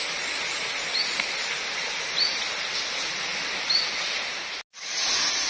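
Forest ambience: a steady high hiss with a bird giving three short chirps, and a brief dropout about five seconds in where the recording cuts.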